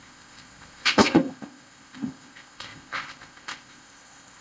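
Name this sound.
rifle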